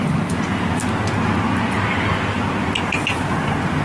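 A dog's claws clicking on a concrete floor: a few faint clicks, then three quick sharp clicks about three seconds in, over a faint low hum.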